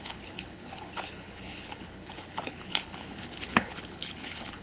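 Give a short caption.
Close-up mouth sounds of a person chewing a bite of combination pizza: soft, scattered wet clicks and small crunches over a quiet background.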